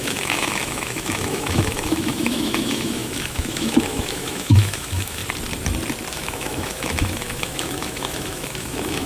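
Water mister spraying a fine stream into a glass terrarium, with water spattering and running down the glass. Two sharp knocks stand out near the middle.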